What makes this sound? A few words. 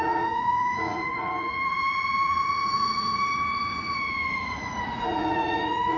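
fire engine siren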